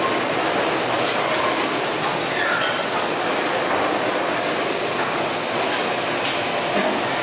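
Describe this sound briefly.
Loud, steady machinery noise of a CRT television production line: conveyors and automated assembly equipment running.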